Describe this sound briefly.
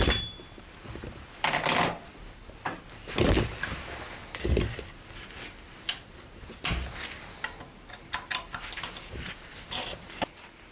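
Irregular clicks, clinks and knocks of metal bicycle parts being handled as a caliper brake is taken off the bike.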